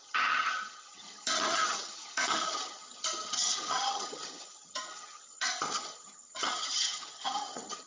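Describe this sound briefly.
Metal spoon clattering and scraping against the inside of an aluminium cooking pot while yogurt is mixed into chicken and potatoes.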